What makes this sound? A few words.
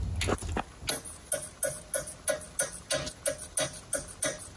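ratchet wrench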